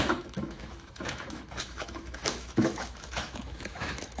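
Plastic shrink wrap crinkling and crackling in irregular bursts as it is pulled off a tin by hand.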